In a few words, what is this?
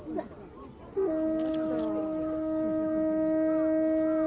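horn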